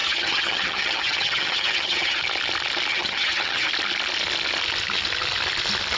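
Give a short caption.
Batter-coated mushrooms deep-frying in hot oil in a wok: a steady, dense sizzle and crackle.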